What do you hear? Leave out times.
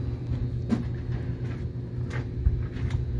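An engine running steadily in the background, making a low, even hum, with a few light clicks and taps over it.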